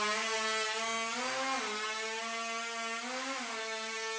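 A hot saw, a chainsaw-style saw with an oversized two-stroke engine, revs up sharply and runs flat out as it cuts through a log. The engine's pitch shifts twice as the chain loads in the wood.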